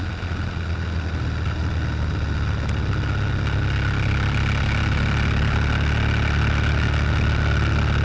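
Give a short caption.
Motorcycle engine running during a ride, picked up by an on-board camera along with wind noise.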